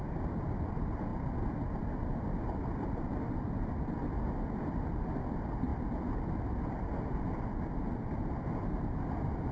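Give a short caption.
Waterfall cascading over rocks into a foaming pool: a steady, loud, deep rush of water.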